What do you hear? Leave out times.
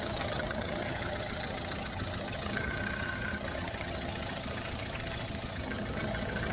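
A car engine running loudly, its low note shifting a few times.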